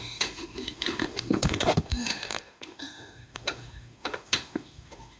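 Handling noise from small plastic toys and props being moved and set down: scattered clicks and taps, with a few louder knocks about one and a half seconds in.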